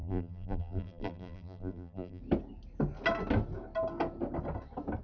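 Irregular knocks, clicks and creaks from the processional float the camera is fixed to as it is carried and sways, with a brief pitched sound about three seconds in.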